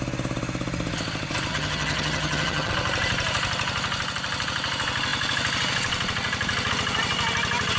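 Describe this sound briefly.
Quick G3000 two-wheel hand tractor's single-cylinder diesel engine running steadily with a rapid, even chugging while it pulls a plough through soil on steel cage wheels.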